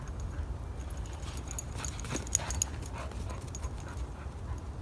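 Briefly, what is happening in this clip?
Goldendoodle puppy and a white-tailed deer scampering about in snow.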